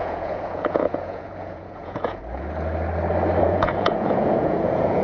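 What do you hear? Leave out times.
Off-road Nissan Patrol on tractor tyres running under load as it wades through deep water, its engine droning with water splashing around the wheels.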